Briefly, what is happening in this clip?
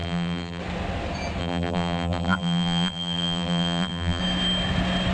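Škoda 15Tr articulated trolleybus driving by, its electric drive giving a steady low hum.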